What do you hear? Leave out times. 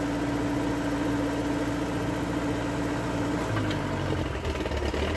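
Old skid steer's engine idling steadily.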